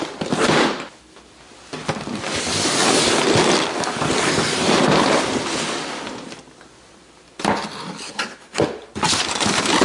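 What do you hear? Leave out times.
Cardboard Lego box and its plastic bags of bricks being handled: scraping and rustling of cardboard.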